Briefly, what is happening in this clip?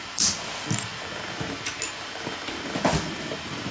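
Plastic K'nex pieces clicking as a small model is handled and pressed together.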